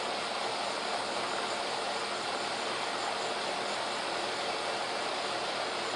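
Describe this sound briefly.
A steady rushing noise, even and unchanging, with a faint high ticking repeating on top of it.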